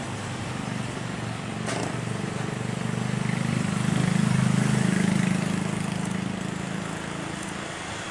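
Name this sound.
engine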